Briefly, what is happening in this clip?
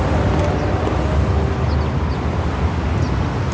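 Street traffic noise: a steady low rumble of passing cars.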